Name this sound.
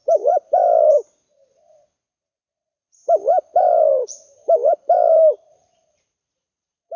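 dove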